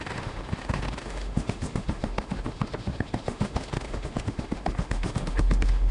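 A long wooden slat beating a snow-covered rug laid on snow: a rapid, irregular run of sharp whacks, several a second, starting about a second in.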